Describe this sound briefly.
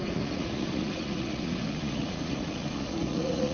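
Heavy rain and floodwater: a steady, even rushing noise.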